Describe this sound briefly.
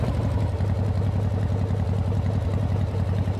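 Domestic cat purring, a loud, steady, low rumble that keeps on without a break.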